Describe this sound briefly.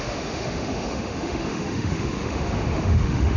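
Wind buffeting the microphone over the wash of surf breaking out on a shallow coral reef shelf.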